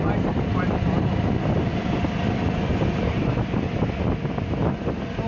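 Wind rushing over the microphone with the steady rumble of the vehicle being ridden along the street.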